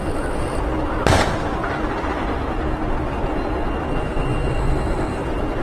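Steady noise of a Korean Air Airbus A220 airliner, with a single sharp click about a second in.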